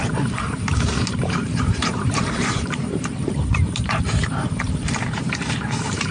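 Close-up eating sounds: chewing and mouth smacking, with many irregular sharp clicks.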